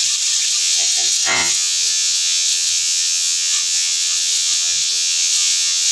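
Cucumber and baby corn sizzling steadily in a nonstick frying pan, with one short sharp tap about a second in.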